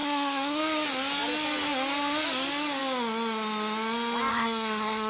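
Chainsaw engine running under load as it cuts into the trunk of a large tree. Its pitch wavers for the first three seconds or so, then settles to a steady, slightly lower pitch.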